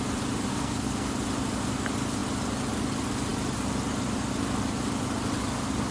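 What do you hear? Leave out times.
The Tuula II wooden water bus's engine running steadily, heard from the deck as a constant low drone with a strong steady hum.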